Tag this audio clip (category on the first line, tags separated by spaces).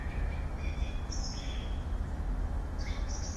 Soundscapes > Nature
alice-holt-forest Dendrophone data-to-sound field-recording nature modified-soundscape phenological-recording sound-installation raspberry-pi soundscape artistic-intervention natural-soundscape weather-data